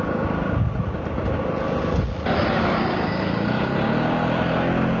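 Street traffic: motor vehicle engines running with road noise, the sound changing abruptly about halfway through.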